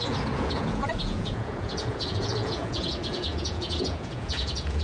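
Small birds chirping over and over over a low, steady rumble of city street ambience, with a short falling trill about half a second in.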